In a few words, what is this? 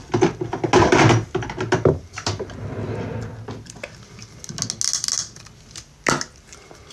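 spray bottle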